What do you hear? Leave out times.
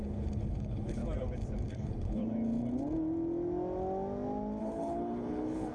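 Ferrari 458's mid-mounted V8, heard from inside the cabin.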